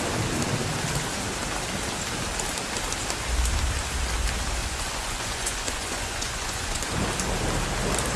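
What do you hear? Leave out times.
Steady rain, an even hiss throughout, with a few deeper rumbling swells.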